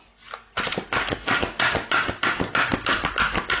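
Tarot cards being handled: a rapid run of crisp card clicks, about six a second, starting about a second in.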